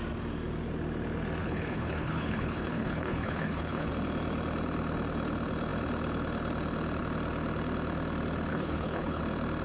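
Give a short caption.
Bobcat S570 skid steer's diesel engine running steadily, heard up close.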